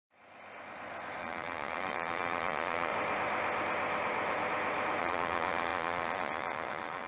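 Tour coach's diesel engine idling steadily, fading in just after the start.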